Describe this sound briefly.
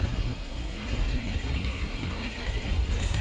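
Trek Roscoe 8 hardtail mountain bike ridden over a rough dirt trail.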